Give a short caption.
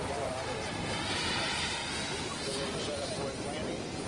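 Radio-control model jet's JetCat P-160SX turbine running in flight just after takeoff, a steady loud rushing jet noise.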